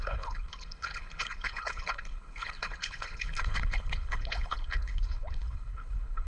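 Shallow seawater splashing and dripping as a sea urchin is swished about in it by hand and lifted out, a quick patter of many small splashes and drips.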